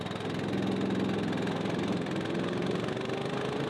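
Small gasoline engine of a wood chipper running at speed, its pitch climbing steadily through the second half as it revs up.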